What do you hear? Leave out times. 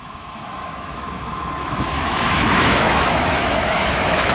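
Passenger train passing at speed on the West Coast Main Line.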